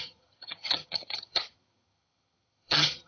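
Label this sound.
air rifle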